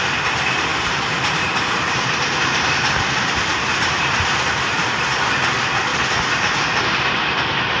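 Textile machinery running in a power-loom shed, with a warping machine winding nylon yarn onto a beam: a loud, steady, dense mechanical clatter.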